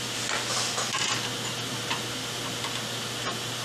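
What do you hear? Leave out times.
Xcelite flush cutters snipping resistor leads on a circuit board.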